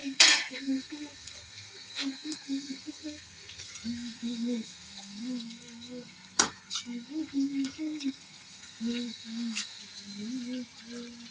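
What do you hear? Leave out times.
A metal spoon stirring food in a metal cooking pan, scraping and clinking against it, with a light sizzle of frying underneath. A few sharp metallic clanks stand out.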